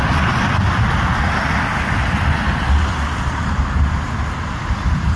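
Street traffic with a modern low-floor tram moving off along the road: a rushing hiss over a low rumble, beginning abruptly after a short gap and slowly fading as the tram draws away.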